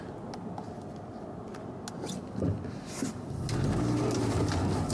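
Car running and moving, heard from inside the cabin as a steady low hum that gets louder about three and a half seconds in. Two short knocks come just before.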